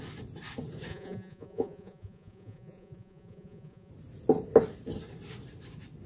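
Hands mixing and kneading crumbly potato-and-flour dough in a stainless steel bowl: faint rubbing and scraping, with a few soft knocks against the bowl about one and a half and four seconds in.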